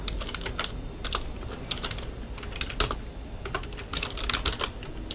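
Typing on a computer keyboard: quick, irregular keystrokes.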